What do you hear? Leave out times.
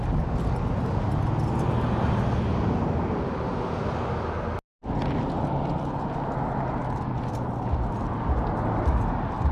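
Road traffic passing by outdoors.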